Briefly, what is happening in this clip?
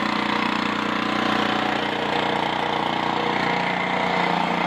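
Small gasoline engine-driven water pump running steadily under load, pumping water out of a well, with the discharge gushing and splashing out beside it.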